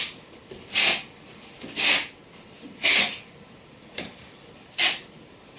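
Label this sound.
trowel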